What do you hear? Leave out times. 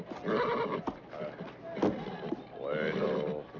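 A horse whinnying again and again and stamping its hooves as it rears and fights against a rope.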